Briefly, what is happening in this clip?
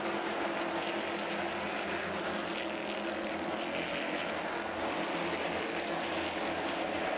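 A field of late model stock cars racing around a short oval, their V8 engines running together loud and steady as the pack goes by.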